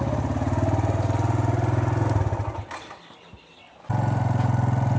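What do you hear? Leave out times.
Suzuki GS 150's single-cylinder four-stroke engine running steadily while the motorcycle is ridden.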